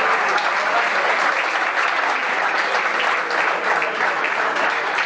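Audience applauding steadily: many hands clapping together, with an even level throughout.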